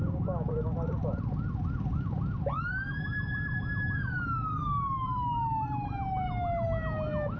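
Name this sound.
siren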